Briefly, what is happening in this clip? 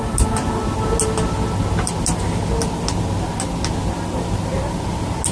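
Small tactile push-button switches on a hand-held perfboard clicking as they are pressed one at a time to step through a menu.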